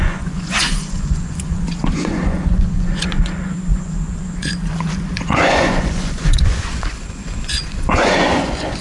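Close handling noises from an angler's hands, fish and rod: scattered small clicks and rustles, a low steady hum for the first half, and one heavy thump about six and a half seconds in.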